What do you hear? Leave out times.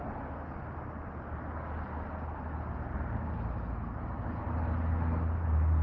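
Road traffic.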